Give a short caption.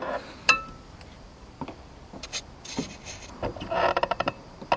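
Screwdriver working the plastic clips of a car's wheel-arch liner: irregular clicks and knocks of metal on plastic, a few with a short metallic ring.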